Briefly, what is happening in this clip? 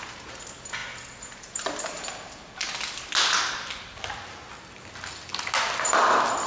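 Footsteps and scuffs over a debris-strewn tile floor.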